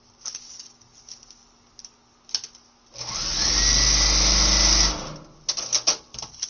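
Electric sewing machine running for about two seconds, stitching a seam through quilt fabric and its paper foundation, starting up smoothly and stopping. Light clicks and rustles of paper and fabric being handled come before and after it.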